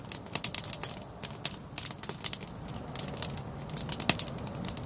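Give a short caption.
Wood campfire crackling, with a dense, irregular run of sharp snaps and pops from burning sticks.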